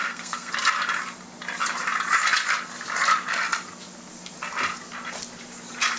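Light clinking and rattling of containers on a refrigerator's door shelves as the open door is moved, with a few sharp clicks, over a steady low hum.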